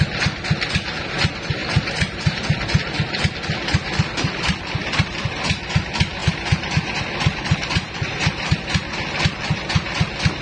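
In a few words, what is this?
diesel engine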